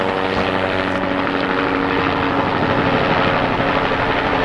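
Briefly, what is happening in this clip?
Helicopter flying overhead, its rotor and engine giving a steady sound.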